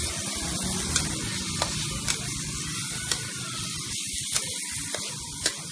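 Food sizzling and frying in a hot pan, a steady hiss with occasional light clicks.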